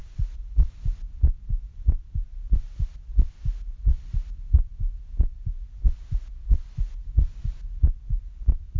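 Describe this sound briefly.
A human heartbeat recorded close up: a steady run of low, dull thumps, the heart slowing as it recovers from exercise.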